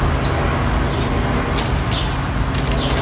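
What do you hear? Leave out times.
A cat crunching dry kibble, a run of irregular sharp crunches, over a steady low hum.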